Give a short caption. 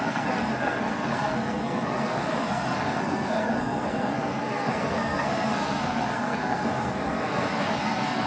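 Handheld propane torch burning with a steady rushing hiss as its flame is played over a clay slab, drying a coat of sodium silicate.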